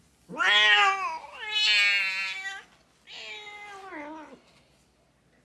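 A mother cat in labour gives three long, loud cries while delivering a kitten. The first rises and then falls, the second is held fairly steady, and the third, a little quieter, ends about a second before the close.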